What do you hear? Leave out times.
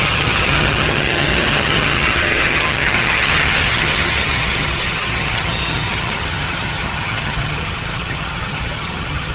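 Steady hiss of a wet street in the rain: rain and traffic on the wet road.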